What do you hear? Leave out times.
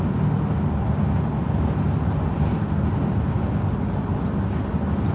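Steady road noise of a vehicle cruising at highway speed on wet pavement, heard from inside the cab: a low engine and road drone under a hiss of tyres on the wet road.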